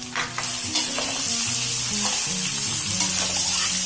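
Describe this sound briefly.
Chopped onions sizzling in hot oil in a metal kadhai with chana dal and whole spices, stirred and scraped with a metal spatula.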